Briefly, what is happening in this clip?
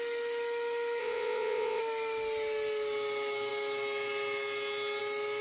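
Benchtop thickness planer running with a steady high whine while planing rough-sawn cedar boards.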